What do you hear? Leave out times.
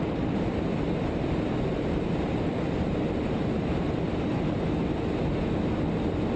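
Motorboat engine running steadily at speed, a constant drone under loud wind and water noise as the boat planes across the sea.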